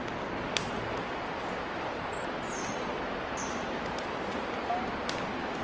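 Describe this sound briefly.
Small wood fire crackling in a compact twig-burning camp stove: a handful of sharp pops over a steady outdoor hiss.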